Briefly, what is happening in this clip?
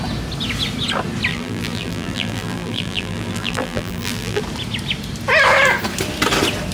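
A flock of chickens clucking while they feed, with many short clicking taps as they peck.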